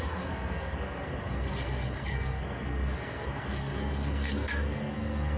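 Steady high insect chirring, like crickets in long grass, over a low steady rumble, with one sharp click about four and a half seconds in.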